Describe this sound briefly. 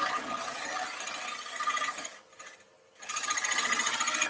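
Parting tool cutting into a wooden blank spinning on a wood lathe: a steady scraping hiss of the edge taking shavings, a three-millimetre parting cut.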